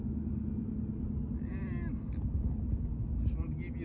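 Steady low road and engine rumble of a moving vehicle, heard from inside the cab while driving.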